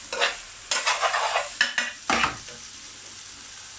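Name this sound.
frying pan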